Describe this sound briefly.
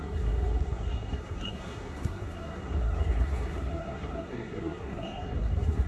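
Hyderabad Metro electric train running along the line, heard from inside the carriage.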